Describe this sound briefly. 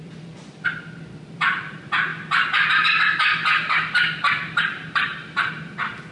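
Hen wild turkey fly-down cackle imitated on a mouth call: a few spaced notes.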